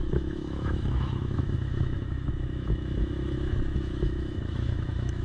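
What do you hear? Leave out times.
Dirt bike engine running hard on a trail ride.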